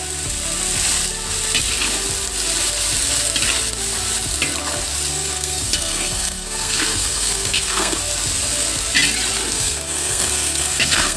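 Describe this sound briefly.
Cut long beans, carrots and onion sizzling as they stir-fry in a steel wok, with a metal spatula scraping and clicking against the pan now and then.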